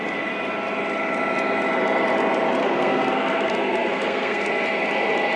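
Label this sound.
drone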